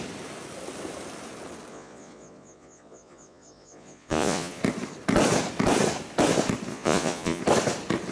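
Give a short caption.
30-shot fan barrage firework cakes firing.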